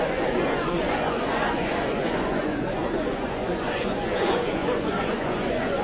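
Many people talking at once, a steady background of indistinct chatter with no one voice standing out.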